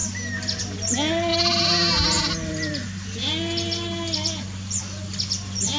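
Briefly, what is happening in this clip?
Livestock bleating repeatedly, a dozen or so wavering calls spread across the stretch. Dense short, high chirps of small birds and a steady low hum run beneath.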